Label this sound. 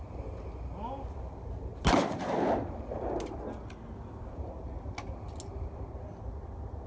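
shotgun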